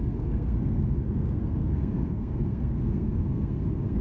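Steady cabin noise inside a jet airliner on approach to land: an even, low rumble of engines and rushing air.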